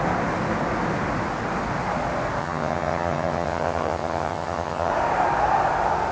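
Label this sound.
crowd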